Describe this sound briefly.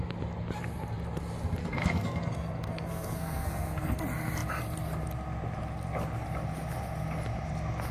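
Excavator diesel engines running steadily, with a hydraulic whine now and then and occasional metallic knocks.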